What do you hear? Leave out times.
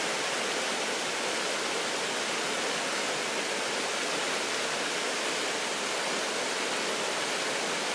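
Mountain river rushing over a shallow, stony riffle: a steady, even rush of water.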